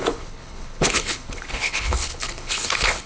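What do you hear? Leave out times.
Paper pages of a textbook and a notebook being turned and handled: an irregular run of rustles and soft clicks.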